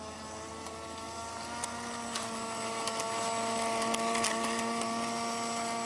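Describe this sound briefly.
Propeller and motor of a radio-controlled scale model of a Drifter ultralight making a low fly-by.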